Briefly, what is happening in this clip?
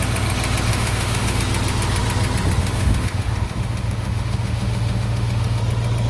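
International V8 engine starting up and idling steadily with a fast, even valvetrain ticking, the sign of two soft hydraulic lifters that are not pumping up and holding pressure.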